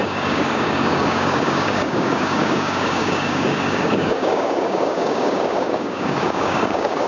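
Wind rushing over the microphone with engine and road noise from a moving vehicle that the camera rides in; a low engine hum drops out about halfway through.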